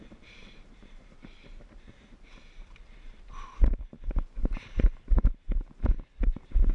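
Heavy breathing of a runner, then from about three and a half seconds in, heavy rhythmic thuds of running footfalls jolting the body-worn action camera, about three a second.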